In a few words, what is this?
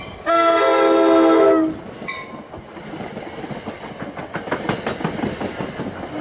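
train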